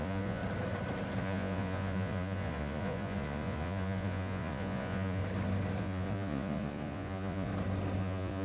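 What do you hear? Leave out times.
Kubota DC-70 Plus combine harvester's diesel engine running steadily as the machine moves on its tracks.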